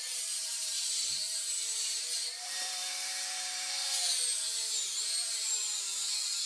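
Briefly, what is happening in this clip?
Ozito cordless angle grinder running with a cutting disc, slicing through a wireless router's plastic case and the metal parts inside. The motor's pitch sags each time the disc is pressed into the cut and recovers when the pressure eases, many times over, under a harsh grinding hiss.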